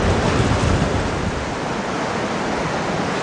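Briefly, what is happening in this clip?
Steady wash of sea surf on the shore, with wind buffeting the microphone.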